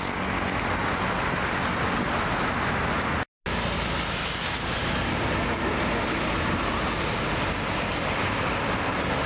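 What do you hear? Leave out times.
Steady traffic noise from cars and trucks passing on a multi-lane highway.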